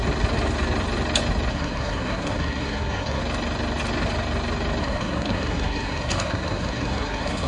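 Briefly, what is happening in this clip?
Kubota tractor's diesel engine running steadily while skidding a log.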